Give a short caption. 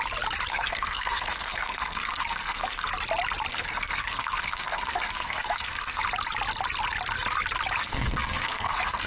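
Small woodland stream trickling and splashing over rocks, a steady rush of water.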